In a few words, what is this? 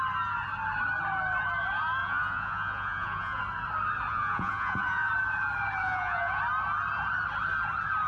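siren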